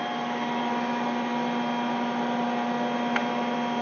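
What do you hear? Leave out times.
Sandblasting cabinet machinery running with a steady hum and several steady tones.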